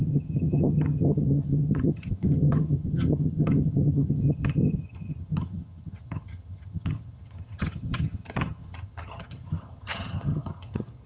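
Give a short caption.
Basketball bouncing on a concrete court and sneakers scuffing and stepping, heard as scattered sharp knocks throughout.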